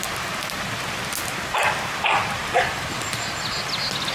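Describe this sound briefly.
A dog barking.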